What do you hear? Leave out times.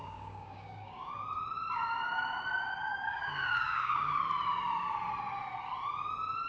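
Police car siren wailing up and down in slow rising and falling sweeps, opening with a short tyre screech.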